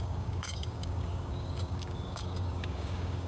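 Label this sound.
frying eggs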